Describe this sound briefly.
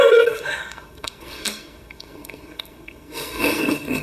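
Chewing of a soft food, cinnamon applesauce mixed with ketchup, eaten from spoons.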